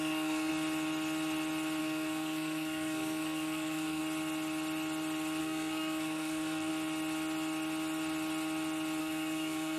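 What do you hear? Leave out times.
Boat engine running at high revs.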